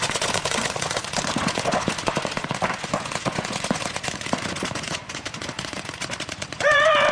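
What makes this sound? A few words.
paintball marker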